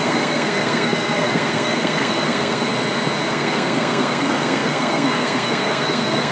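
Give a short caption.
Polystar Model HA blown film extrusion line running: a steady mechanical hum and rush of air with a thin, steady high whine.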